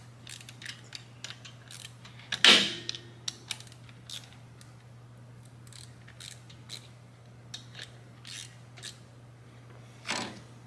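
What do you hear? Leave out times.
Small metallic clicks and taps of a hand wrench working the cam sprocket and crank pinion bolts on a Harley-Davidson Twin Cam cam chest.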